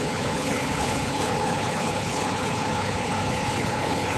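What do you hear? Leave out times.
Combine harvester running down a road, heard from its open operator's platform: a loud, steady engine and machinery hum with a few held tones and a regular throb, under wind and tyre noise.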